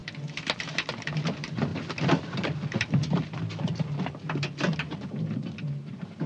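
Earth and stones falling inside a timber-propped mine tunnel as it starts to cave in: a dense patter of many sharp knocks and cracks over a low rumble, with men running out.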